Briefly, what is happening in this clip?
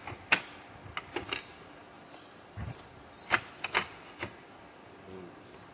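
Scattered clicks and knocks of a compact router being handled and adjusted on its plunge base, with the motor not running. Short, faint high-pitched chirps come and go behind them.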